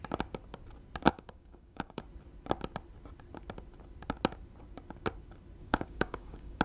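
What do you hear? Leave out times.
Long fingernails tapping and scratching on a phone case's retail package, picked up by a lapel mic clipped to the package.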